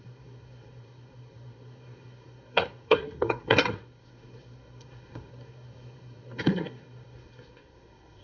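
Glass lid of a Cuisinart 3-in-1 slow cooker clinking and knocking against the cooker's rim as it is set back on. There is a quick cluster of four knocks about three seconds in and one more near seven seconds.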